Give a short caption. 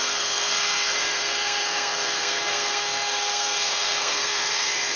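DeWalt cordless circular saw ripping a 2x4 lengthwise, cutting steadily with the blade's whine over the sound of wood being cut.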